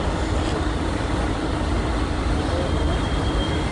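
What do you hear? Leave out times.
Steady rumble of road traffic idling at a level crossing with the barriers down.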